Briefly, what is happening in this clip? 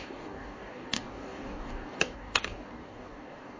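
Plastic snap-on back cover of a Samsung Galaxy S4 being prised off by hand, its clips letting go in a string of sharp plastic clicks.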